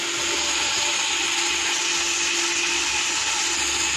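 Onion-tomato masala frying in oil in a pot, giving a steady sizzling hiss.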